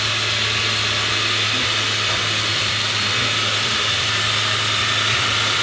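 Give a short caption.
Radio-controlled tipper truck's small electric hydraulic pump whining steadily as the tipper body raises and the soil load slides out, over a steady low hum.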